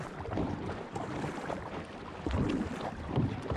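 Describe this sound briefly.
Two kayak paddles dipping and splashing in quick, irregular strokes over a steady wash of water along the hull, as a tandem kayak is paddled at top speed.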